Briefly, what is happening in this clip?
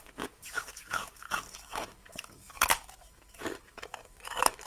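Hard ice cubes being bitten and chewed close to the microphone.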